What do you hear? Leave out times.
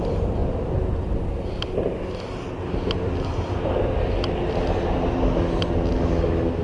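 Steady rumble of highway traffic on the overpasses.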